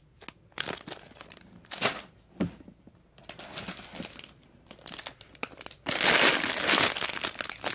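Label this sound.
plastic bag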